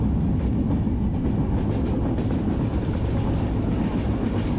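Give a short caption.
Benapole Express passenger train running along the line, a steady loud rumble of wheels on the rails heard from inside the coach.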